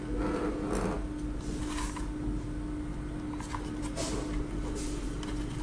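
Rustling and light knocks of a small plastic 12-volt tyre-inflator air compressor, its hose and power cord being handled and turned over on a table; the compressor is not running. A faint steady hum sits underneath.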